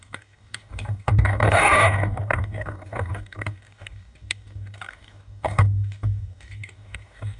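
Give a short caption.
Paintball markers firing in rapid strings of even pops.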